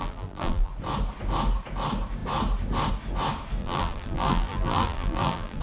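Ford Mondeo rocking on its rear suspension as someone bounces in the back, a repeated creak with a low thud about twice a second. This is a test of whether the tyre rubs on the freshly cut rear wheel arch, and no scrape is felt.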